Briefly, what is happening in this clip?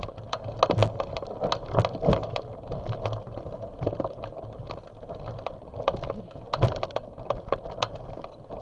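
Bicycle riding over a dirt and gravel trail: tyres crunching and the bike and camera mount rattling, with many sharp clicks and knocks over bumps.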